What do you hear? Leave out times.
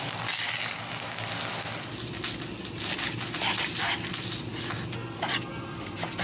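Steak and sliced mushrooms frying in oil in a frying pan, turned with tongs.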